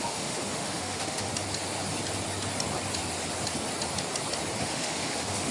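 Steady rush of a mountain stream running high after rain, white water pouring over a small weir into a pool, with a few faint ticks of splashing.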